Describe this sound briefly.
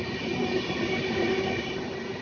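Intercity passenger coaches rolling past, wheels rumbling with a steady squeal, the sound fading away as the last coach goes by.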